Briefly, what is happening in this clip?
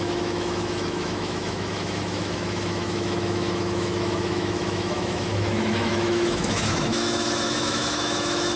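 Hydraulic metal scrap baler running: a steady hum from its electric motor and hydraulic pump while it ejects a compressed bale.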